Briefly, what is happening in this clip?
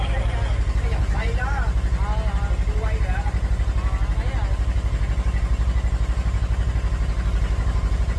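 A boat's engine running with a steady low rumble, with people's voices talking over it at times.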